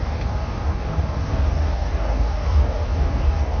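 Low, steady rumble of a train going by, a little louder in the second half.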